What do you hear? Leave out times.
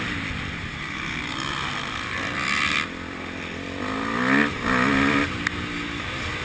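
Motocross bike engine heard from an onboard camera, revving up and falling back again and again as the rider accelerates and shifts around the track, with wind rushing over the microphone.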